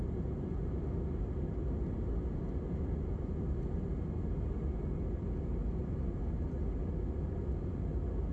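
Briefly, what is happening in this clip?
Inside the cabin of an Airbus A319-111 during the takeoff roll: its CFM56 engines at takeoff thrust and the runway rumble make a steady, loud, deep rumble.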